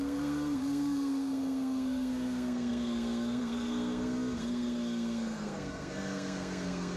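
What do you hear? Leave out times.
BMW G310R's single-cylinder engine under way.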